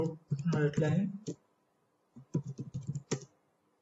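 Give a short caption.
Typing on a computer keyboard.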